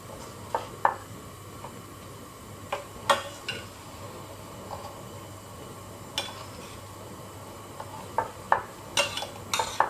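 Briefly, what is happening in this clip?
Metal spoon stirring sugar and water in a stainless steel pot, with irregular scrapes and clinks against the bottom and sides, over a steady low hiss. The sugar is being stirred so it dissolves without burning, before the syrup boils.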